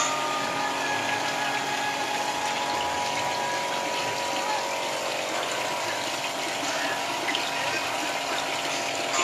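Water spilling in thin streams from a stone garden fountain's trough into a pond: a steady splashing.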